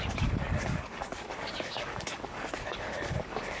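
Footsteps on a concrete sidewalk while walking with a handheld camera, heard as a few soft low thuds, the clearest about half a second in, over outdoor background noise.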